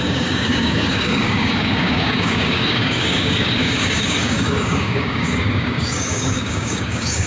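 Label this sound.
train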